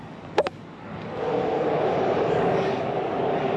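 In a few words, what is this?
traffic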